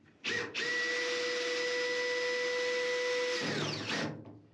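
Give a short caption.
Cordless drill boring into a chequer-plate floor panel and the beam beneath: a short burst of the motor.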